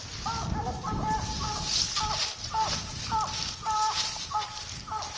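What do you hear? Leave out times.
Coonhounds barking treed in the distance.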